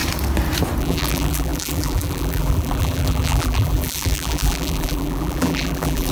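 Kittens at play: soft, irregular rustles and taps of paws scampering and batting a small ball toy across the floor, over a low steady hum. There are a few sharper taps, the clearest about two-thirds of the way in.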